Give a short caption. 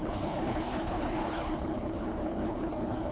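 Paccar MX13 inline-six diesel engine idling steadily, with a hiss that comes and goes several times.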